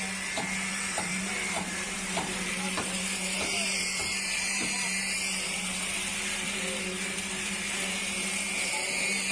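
Construction machinery running steadily: a constant mechanical hum with a hiss above it, and a few light clicks in the first half.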